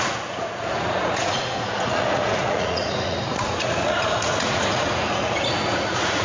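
Badminton rackets striking the shuttlecock during a doubles rally: four sharp hits, roughly one to two seconds apart, with shoe squeaks on the court floor and voices in the hall behind.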